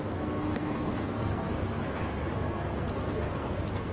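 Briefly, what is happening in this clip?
Steady street hubbub of an outdoor crowd and road traffic: a mix of indistinct voices over a continuous rumble of traffic, with no single sound standing out.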